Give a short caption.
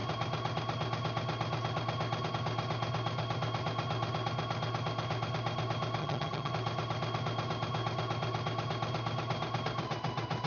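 CNY E900 portable computerized embroidery machine stitching a design: a fast, steady rattle of needle strokes over the hum of its motor.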